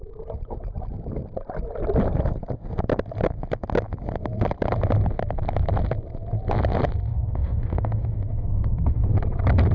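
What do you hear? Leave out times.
Loud rushing and splashing of water over a camera mounted on a slalom water ski, with a deep rumble and many short splashes as the ski cuts through the wake and the camera dips under the surface and comes back out.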